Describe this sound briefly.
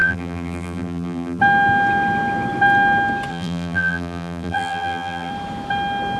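Lexus CT200h dashboard chimes as the hybrid system is powered up with the push-button start.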